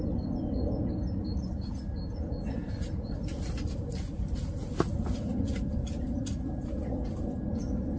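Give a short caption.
Metal garden rake dragged through loose, crumbly soil, its tines scraping with many small clicks as they catch clods and stones.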